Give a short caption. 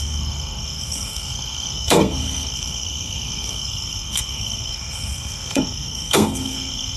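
Hand pop-rivet gun setting the pop rivets of a new hood latch.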